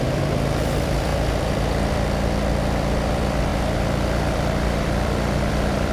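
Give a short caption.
2009 Harley-Davidson Crossbones' Twin Cam 96 V-twin running steadily at road speed, with wind rushing past.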